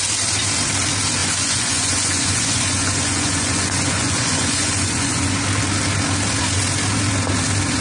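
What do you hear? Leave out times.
Blended chili paste frying in a wok with shallots and garlic, a steady sizzle with a few light ticks from a wooden spatula stirring it, over a steady low hum.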